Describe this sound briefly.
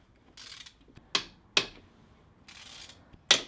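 Ratchet wrench clicking as tight crankcase bolts are undone.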